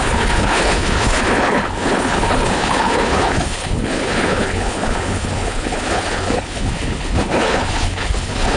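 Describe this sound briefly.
Wind buffeting the camera's microphone: a loud, steady rumbling rush.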